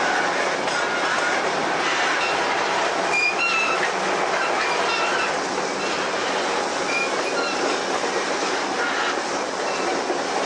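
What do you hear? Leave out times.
Moving train heard from aboard, just behind the diesel locomotive: a steady rumble and clatter of wheels on the rails.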